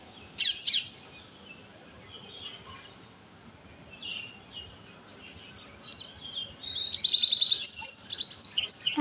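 Small birds chirping faintly in the background, scattered short calls with a quick run of repeated chirps about seven and a half seconds in.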